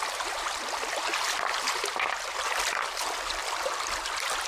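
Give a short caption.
Shallow river water flowing steadily over stones, with several sharp clacks as river stones are set against one another to build a low stone wall in the water.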